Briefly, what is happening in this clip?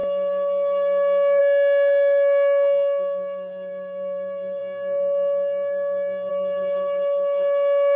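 Federal Signal Thunderbolt 1000 single-tone outdoor warning siren sounding a steady tone during a test.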